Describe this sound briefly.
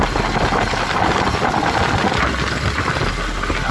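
Motorcycle riding along a road: wind buffeting the microphone over the engine and tyre noise.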